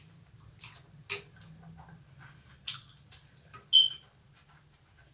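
A person slurping pho rice noodles and chewing: several short sucking slurps over the first three and a half seconds, then a brief high squeak about four seconds in.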